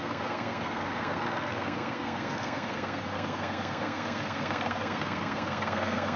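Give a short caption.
A loud, steady mechanical drone, like a large engine running, holding evenly with no break.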